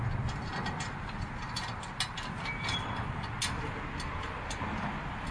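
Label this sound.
hand tools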